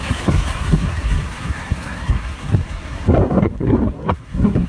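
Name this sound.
tractor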